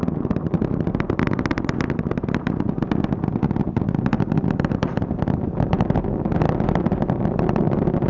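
Space Launch System rocket in ascent, its two solid rocket boosters and four RS-25 core-stage engines firing: a steady, loud, crackling rumble.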